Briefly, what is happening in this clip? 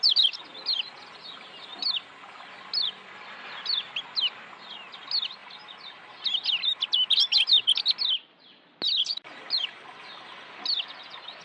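Kecial kuning (Lombok yellow white-eye, a Zosterops) calling.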